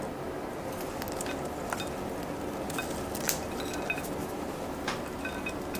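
A few faint clicks and light taps of metal kitchen tongs and toppings being set onto toast on a ceramic plate, over a steady low background noise.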